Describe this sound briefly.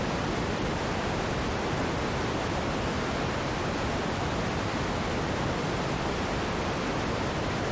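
Loud, steady hiss of static from an analog FPV video receiver getting no signal from the aircraft's video transmitter.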